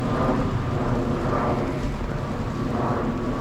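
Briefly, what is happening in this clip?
Footsteps crunching through snow, with a steady low rumble underneath.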